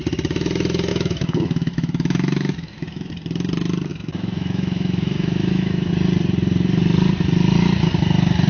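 Yamaha TTR-90 mini dirt bike's small four-stroke single-cylinder engine running steadily as the bike is ridden, its sound dipping briefly about two and a half seconds in and then coming back up.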